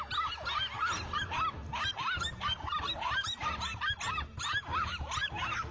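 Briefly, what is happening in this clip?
Several dogs barking and yapping nonstop: rapid, high-pitched, overlapping barks, the agitated barking of dogs baiting a cornered animal.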